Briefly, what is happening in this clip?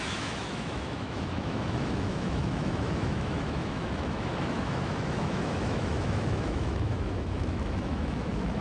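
Blue Origin New Shepard rocket's single BE-3 engine at liftoff and early climb.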